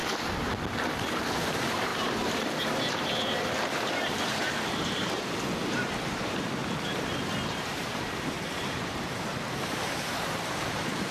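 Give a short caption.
Waves washing and wind blowing across the microphone, with boat motors running under it.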